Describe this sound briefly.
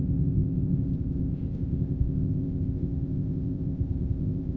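Cabin noise of a Boeing 737 on its takeoff roll.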